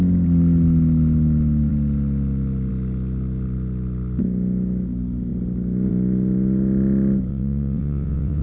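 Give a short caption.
BMW R NineT's boxer twin engine through an Akrapovic slip-on exhaust, heard from the rider's seat while riding: the engine note falls away as the throttle eases.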